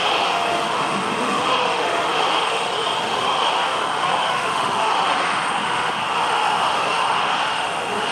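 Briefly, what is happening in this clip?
Embraer 175 jet airliner's twin turbofans at takeoff power through the takeoff roll and climb-out.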